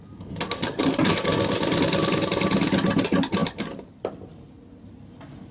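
Sewing machine running in one burst of rapid stitching lasting about three seconds, joining strips of cloth end to end. It stops about three and a half seconds in, and a single click follows.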